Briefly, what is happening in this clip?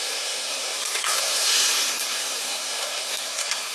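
Socket ratchet on an extension working the long 12 mm bolts that hold an NB Mazda MX-5's steering column, with irregular sharp clicks and light knocks of the tool against metal.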